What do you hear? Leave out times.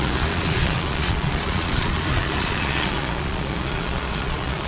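Steady road traffic rumble, with a few short crinkles of a thin plastic carry bag as cups of iced tea are packed into it.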